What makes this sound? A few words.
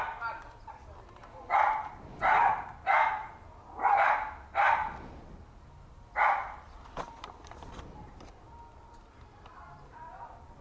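dog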